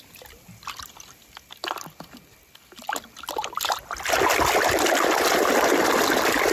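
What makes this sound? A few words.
water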